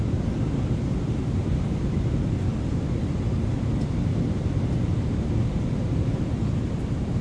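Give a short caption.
Steady low rumble of a Boeing 777-300ER's cabin in flight: engine and airflow noise heard from inside the economy cabin, unchanging throughout.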